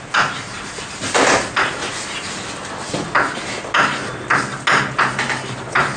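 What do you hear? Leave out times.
Writing on a board.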